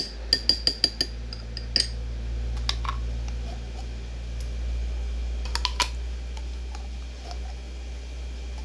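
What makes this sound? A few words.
spoon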